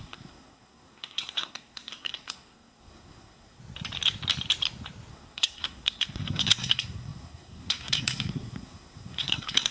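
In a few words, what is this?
handling noise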